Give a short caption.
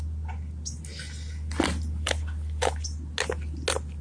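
Irregular sharp clicks and crackles close to the microphone, with a couple of short rustles.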